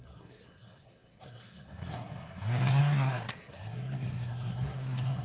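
A bird's short high chirps, repeated about five times at uneven intervals. About two and a half seconds in, a louder low sound under a second long rises and falls in pitch. A steady low hum runs through the last couple of seconds.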